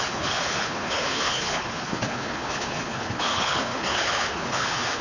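Assembly-line machinery noise: a run of short hissing bursts, about one every half second to second, some carrying a faint high whine.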